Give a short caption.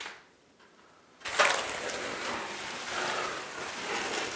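Plastic masking sheet and painter's tape being handled, crinkling and tearing, with a few short sharp strokes.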